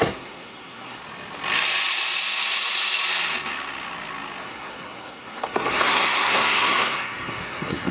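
Red Ford Windstar minivan being revved twice, each rev a loud hissing whoosh of a second or two that sounds like a turbo. Near the end a crackle of gravel under tyres starts as the van pulls away.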